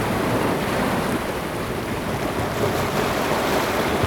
Jizatay, Ponso no Tao - Small pier
Small pier, Traditional Aboriginal tribal marina, Sound of the waves
Zoom H2n MS +XY